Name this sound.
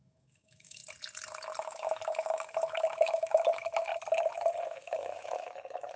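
drink pouring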